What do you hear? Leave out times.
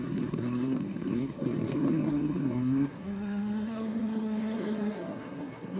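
Dirt bike engine revving up and dropping off again and again under load on a steep, rough climb, with a few brief cuts in power.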